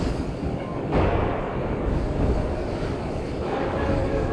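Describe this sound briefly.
Mountain bike tyres rolling over plywood skatepark ramps.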